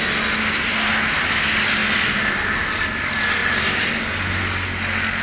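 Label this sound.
motor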